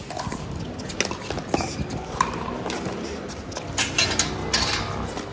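Sharp pops of pickleball paddles hitting the plastic ball at irregular intervals, amid indistinct voices.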